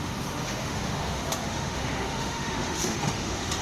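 Steady low rumble of roadside traffic and stall noise, with a few sharp metal clicks, about one and a half seconds in and twice around three seconds, as a steel ladle spreads dosa batter across a large griddle.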